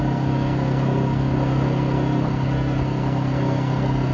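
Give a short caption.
Honda CB500F's 471 cc parallel-twin engine through its stock exhaust, running at a steady cruise as heard from the bike.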